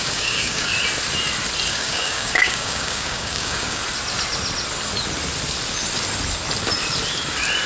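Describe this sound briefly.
Bacon frying on a wood-burning Firebox stove.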